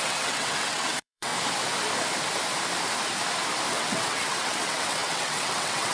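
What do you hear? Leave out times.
Steady rush of falling water, like a waterfall.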